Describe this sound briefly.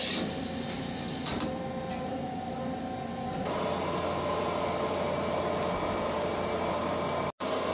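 Toyoda horizontal CNC machining center running a programmed peck-drilling cycle, with a steady spindle whine and coolant spraying at the steel plate.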